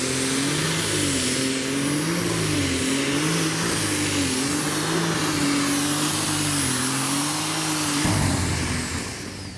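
Super stock pulling tractor's turbocharged diesel engine running hard at high revs, its pitch rising and falling again and again, with a steady high turbo whistle above it. A little past eight seconds the engine is cut and the level drops, while the whistle glides down.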